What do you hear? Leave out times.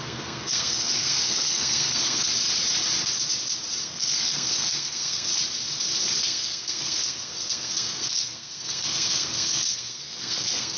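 Electric arc welding.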